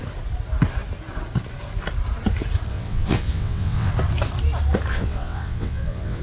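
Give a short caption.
Hikers' footsteps on metal stair treads and rock, a run of sharp, irregular clacks.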